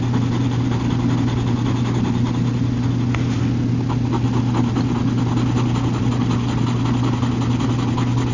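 Black coloured pencil scratching lightly on drawing-pad paper, colouring in with small circular strokes, over a steady low hum.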